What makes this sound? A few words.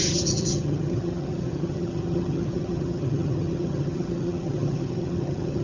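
wood panels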